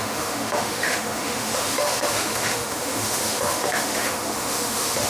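Roast pork and garlic sizzling in a hot nonstick wok while a wooden spatula stirs it, with a few short scrapes and knocks of the spatula against the pan.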